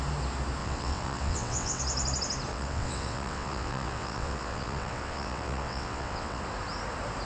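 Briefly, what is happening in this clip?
Insects calling in the trees.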